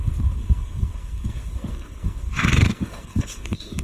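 Horses cantering and galloping loose on dry, hard pasture ground, their hoofbeats thudding irregularly. A short loud burst of noise comes about two and a half seconds in.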